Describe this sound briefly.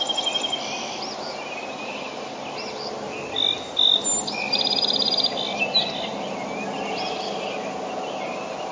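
Songbirds singing and calling at dawn, several birds overlapping.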